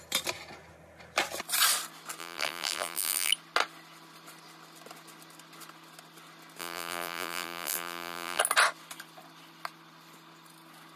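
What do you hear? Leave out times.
Hands topping tortilla pizzas on a metal sheet pan.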